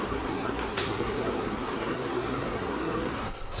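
Steady hum of running lab equipment, with a few low tones in it and a single click about a second in.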